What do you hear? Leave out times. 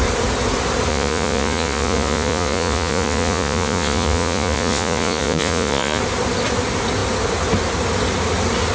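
A mass of honeybees buzzing in a steady drone, with a few light knocks.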